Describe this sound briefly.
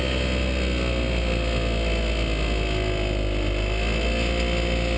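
Single-seat Falcon XP ultralight's engine running in flight, heard on board.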